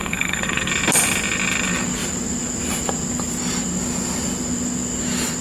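A single sharp click about a second in: the compressor relay on a Funiki air conditioner's indoor control board closing, switching the compressor output on. A faint steady high whine runs underneath, and a faint low hum comes in shortly after the click.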